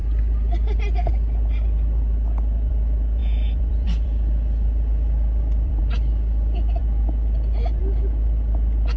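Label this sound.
car interior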